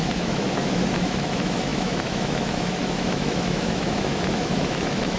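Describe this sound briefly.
Steady drone of propeller aircraft engines with a constant low hum under an even hiss.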